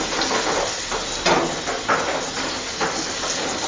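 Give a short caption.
Hot oil sizzling in a steel kadai while fried potato cubes are scooped out with a wooden spatula, which scrapes and knocks against the pan again and again.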